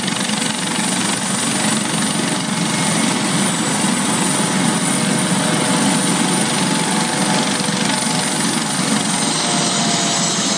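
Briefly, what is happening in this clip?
Maryland State Police Eurocopter AS365 Dauphin twin-turbine helicopter running on the ground with its rotor turning: a steady high turbine whine over rotor noise.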